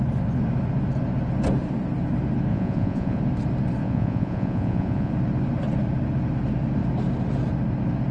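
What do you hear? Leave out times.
Large diesel farm engine idling steadily, with a constant low hum, and a few light clicks and knocks over it.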